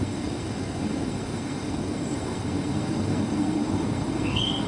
Soundscapes > Nature
Robins singing in the morning. Contains also the sounds of cars driving past.